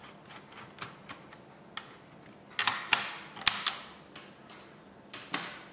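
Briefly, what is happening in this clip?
Hands working on an opened HP DV6000 laptop's plastic and metal case: scattered light clicks.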